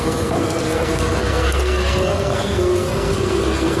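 A metal spatula strikes a flat iron griddle once, a sharp clack about half a second in, over steady low street-stall background noise.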